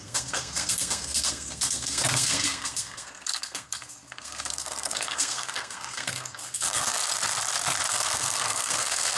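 Steel marbles clicking and rattling into the empty pipes of the Marble Machine X as they are refilled, with one sharp knock about two seconds in. From about six and a half seconds in, the marbles run together in a dense, continuous clatter.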